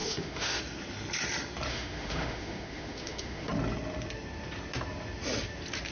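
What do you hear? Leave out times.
A pot of instant noodles boiling hard.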